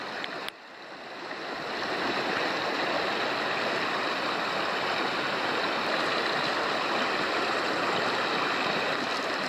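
Shallow mountain creek rushing over gravel and past a fallen log, a steady sound of running water. A single sharp click comes about half a second in, just before the water sound swells up and holds steady.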